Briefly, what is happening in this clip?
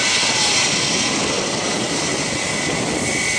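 Airbus A321's jet engines at take-off power on the runway: a steady loud rush with a high whine that slides slowly down in pitch as the airliner passes.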